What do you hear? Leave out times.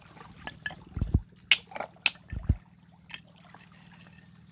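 A hand-held stone striking a seashell against rock to crack it open.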